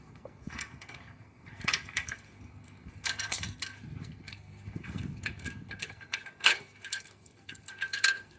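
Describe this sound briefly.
Utility trailer hitch hardware being handled: scattered metallic clicks as the coupler latch is worked on the hitch ball, with the safety chain clinking.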